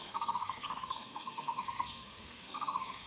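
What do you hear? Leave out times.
Taiwan barbet calling.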